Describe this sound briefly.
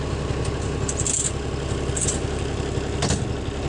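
Truck's diesel engine idling steadily just after a cold start, the temperature gauge still at zero, heard from inside the cab. Several short clicks and jingling rattles come now and then over the drone.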